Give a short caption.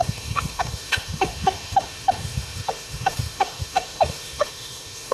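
Chickens, hens and a rooster, clucking in short calls while they feed, with many quick pecking taps on the ground.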